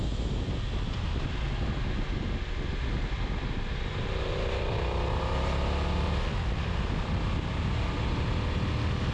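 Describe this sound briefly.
Riding at speed on a wet road: heavy wind rumble on the microphone with a steady hiss of tyres on wet tarmac, under the BMW F900XR's 895 cc parallel-twin engine.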